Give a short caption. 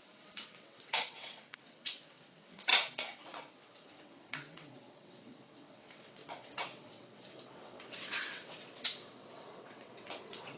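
Scattered sharp clinks and knocks from floor-coating work, roller poles and frames against metal paint cans and buckets, while the finish is rolled onto a concrete floor.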